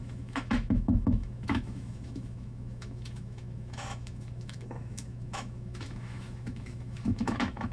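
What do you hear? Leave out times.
Stacks of baseball trading cards being tapped square and set down on a tabletop.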